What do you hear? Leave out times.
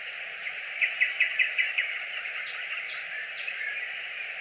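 A nightingale singing at dusk.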